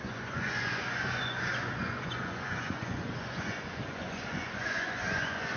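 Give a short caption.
Ducks quacking in two spells, with people talking in the background.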